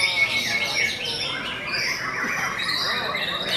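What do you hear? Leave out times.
Many caged white-rumped shamas (murai batu) singing at once in competition: a dense, unbroken tangle of overlapping whistles and rapid trills.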